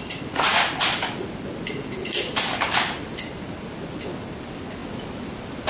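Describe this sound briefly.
Small metal parts clinking and rattling in about five short bursts as they are sorted and picked out of a plastic tub by hand on a workbench.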